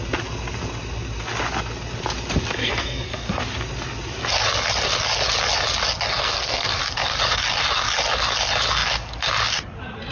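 Hand-cranked manual coffee grinder crushing coffee beans: a steady gritty crunching that starts about four and a half seconds in and stops just before the end. A few light knocks and clicks come before it.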